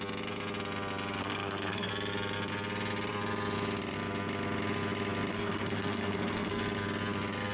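HPI Baja RC buggy's small two-stroke petrol engine idling steadily, a fast, even buzzing rattle.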